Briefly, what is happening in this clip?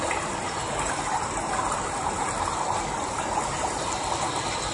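A steady, even rushing noise that holds at one level without change.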